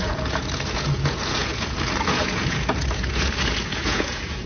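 Clear plastic packaging bag crinkling and rustling as it is pulled off a laminator and handled, with many small crackles.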